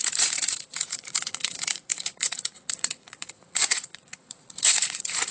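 Foil wrapper of a Panini Revolution basketball card pack being torn open and crinkled by hand. The crackling thins out to a few scattered crinkles in the middle, then picks up again near the end.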